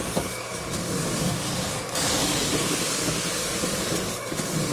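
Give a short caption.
Carpet extraction wand drawn across carpet.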